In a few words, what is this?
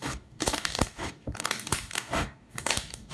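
slime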